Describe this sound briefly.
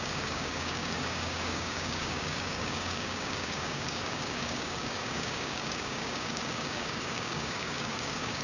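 Heavy rain falling steadily, a dense even hiss of countless drops.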